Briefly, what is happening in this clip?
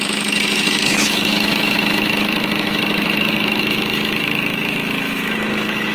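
Mamod toy steam engine running steadily under steam: the small oscillating brass cylinder chuffs rapidly as the flywheel spins, with a steady hiss of steam.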